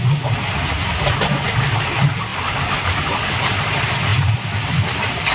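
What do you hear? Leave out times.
Express train of old ICF coaches running at speed, heard from on board: a steady heavy rumble with scattered sharp clicks from the wheels and track.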